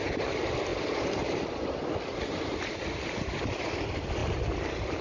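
Sea swell washing and breaking against a rocky shoreline, with wind buffeting the microphone.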